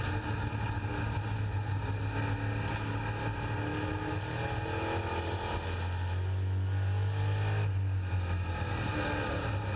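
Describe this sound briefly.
Street stock race car's engine at racing speed, heard from inside the cockpit: a loud, steady drone whose pitch drops as the throttle lifts and climbs again as it accelerates, several times over.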